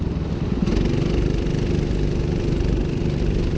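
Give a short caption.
A 200cc rental go-kart's engine running under the driver, its pitch rising on the straights and dropping again into the corners, over and over.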